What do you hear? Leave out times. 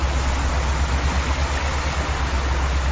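Steady low drone of a ferry's engines under way, with an even rush of wind and water over it.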